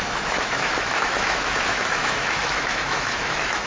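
A crowd applauding: dense, steady clapping that swells slightly at the start.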